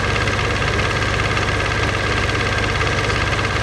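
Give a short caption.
Steady, unchanging machine hum with several constant tones: the running noise of the film transfer, not sound from the silent footage.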